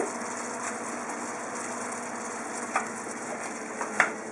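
Apple rings sizzling gently in butter caramel in a frying pan, a steady hiss. A couple of short clicks cut through near the end, the sharpest about four seconds in.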